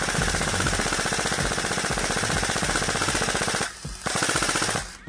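Airsoft electric rifle firing on full auto: one long, rapid rattling burst that stops about four seconds in, then a short burst about half a second later.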